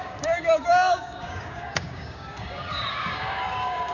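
Volleyball in a gym: short shouted calls from players and spectators, one sharp smack of the ball about two seconds in, then a long drawn-out call from the crowd or players that slowly falls in pitch.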